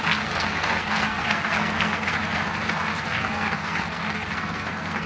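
Audience applauding, a dense patter of many hands clapping that slowly dies away near the end.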